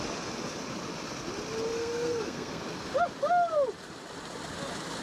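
Steady rush of water flowing over the rock at the top of a waterfall. A person's drawn-out call comes about two seconds in, then two shorter, louder shouted calls a second later.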